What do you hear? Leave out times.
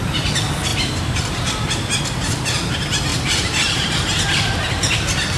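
Outdoor ambience of birds chirping here and there, over a steady low rumble and frequent small clicks.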